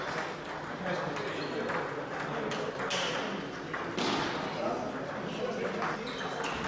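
Table tennis rally: the ball clicking off the bats and the table in quick irregular strokes, with one louder knock about three and a half seconds in, over background voices in the hall.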